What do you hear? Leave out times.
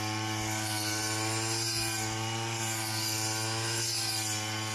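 Brush cutter engine running steadily at high speed with a 12-inch circular saw blade cutting grass, its pitch wavering slightly under load.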